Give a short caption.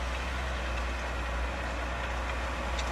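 Farm tractor's diesel engine running steadily under load as it pulls a disc harrow through the field.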